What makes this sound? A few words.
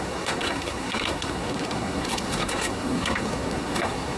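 bird pecking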